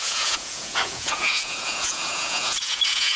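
Compressed-air blow gun, regulated down to about 30 psi, blowing grinding dust and debris out of a ported aluminium cylinder head. It gives a long hissing blast that cuts off just before the end.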